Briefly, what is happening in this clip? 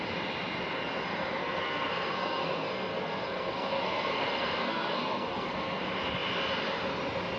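Turbofan engines of a twin-engine narrow-body jet airliner running on the runway: a steady rushing jet noise with a thin high whine on top.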